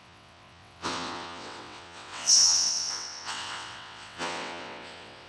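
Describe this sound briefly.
Plastic table tennis ball being hit back and forth, sharp pings of ball on bat and table, each with a short ring.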